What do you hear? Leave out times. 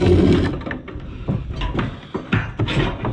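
Plastic bags rustling and knocks against a metal dumpster as someone moves about inside it. The noise gets louder.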